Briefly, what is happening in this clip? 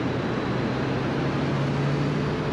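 Motorcycle engine and the surrounding traffic making a steady drone while riding slowly through a road tunnel.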